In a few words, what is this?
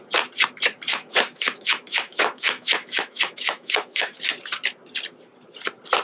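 playing cards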